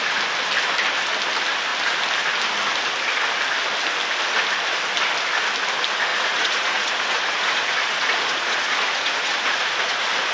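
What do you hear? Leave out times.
Heavy tropical downpour pouring onto wet concrete paving, a steady, even hiss of rain splashing on the surface.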